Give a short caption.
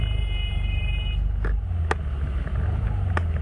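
Motor vehicle running in city traffic, a steady low engine rumble with road noise.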